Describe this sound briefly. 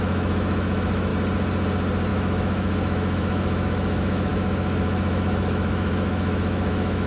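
A river boat's inboard engine running steadily underway: a constant low drone that holds the same pitch and level throughout.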